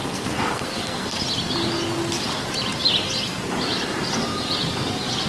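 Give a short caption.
Horse cantering on the sandy footing of an indoor riding hall: muffled hoofbeats going on steadily.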